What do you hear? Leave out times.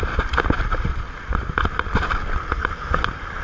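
Salsa Bucksaw fatbike descending a rocky dirt singletrack: steady rumble of wind on the microphone and fat tyres on the dirt, with many short clicks and knocks as the bike rattles over bumps and stones.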